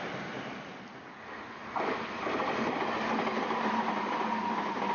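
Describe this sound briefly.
Meitetsu electric commuter trains running past: wheels rolling on the rails with a steady whine that slowly falls in pitch.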